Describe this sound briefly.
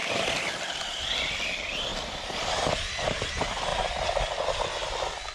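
Brushless electric RC car driving hard over loose gravel.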